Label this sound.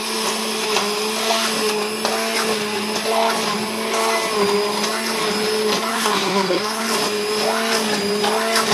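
immersion blender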